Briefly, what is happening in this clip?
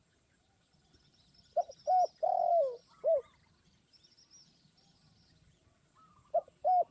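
Spotted dove cooing.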